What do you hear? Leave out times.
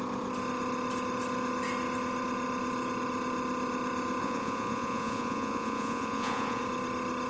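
Common rail test bench running steadily during an injector quantity test at 25 MPa rail pressure: its drive motor and high-pressure pump give an even hum with several held tones. A few sharp clicks cut through.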